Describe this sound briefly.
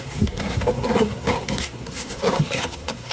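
Trading cards being slid across and picked up off a desk: a string of soft scrapes and light taps.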